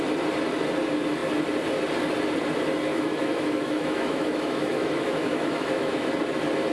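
Steady drone of a blacksmith's forge running, a constant rushing noise with a fixed low hum in it, starting abruptly.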